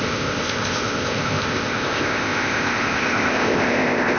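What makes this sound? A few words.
vehicle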